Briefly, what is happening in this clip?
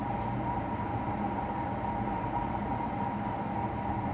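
Steady room tone: a constant hiss with a low hum and a faint, unwavering high whine, with no change throughout.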